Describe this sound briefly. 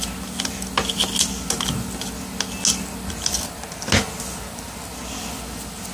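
Hands handling a multi-compartment plastic case with small hinged lids: a run of light plastic clicks and taps.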